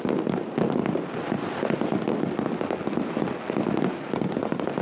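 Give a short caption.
Starmine fireworks barrage: aerial shells bursting in a rapid, unbroken stream of bangs and pops with echoes between them.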